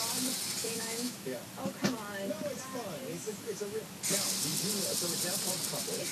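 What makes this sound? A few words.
flip-dot display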